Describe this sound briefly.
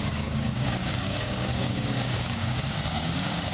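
Several demolition-derby pickup and minivan engines revving up and down over and over at once, loud.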